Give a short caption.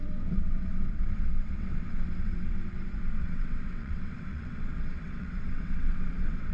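Ford F-550 plow truck's engine running and pulling under load, a heavy low rumble that rises and falls.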